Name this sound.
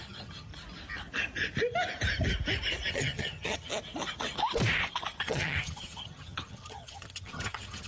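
laughter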